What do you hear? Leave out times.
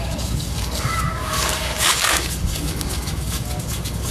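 Scattered light clicks and taps from a filler plug being fitted back into a Royal Enfield Bullet's primary chaincase cover by hand.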